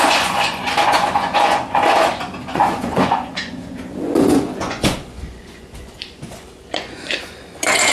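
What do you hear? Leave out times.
Ice cubes clattering and clinking into a short glass.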